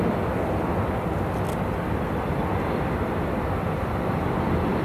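Distant jet engine rumble of an Airbus A320-214 on final approach with its landing gear down, its CFM56 turbofans heard as a steady, noisy rumble that grows slightly louder near the end.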